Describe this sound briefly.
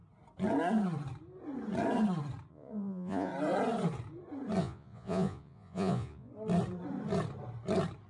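A tiger snarls and growls over its meat.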